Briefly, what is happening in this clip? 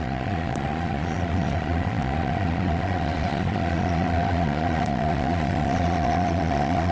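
A red electric multiple unit runs past along the platform.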